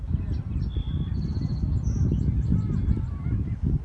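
Wind buffeting the microphone as a rough low rumble, with several birds chirping and whistling over it in short calls.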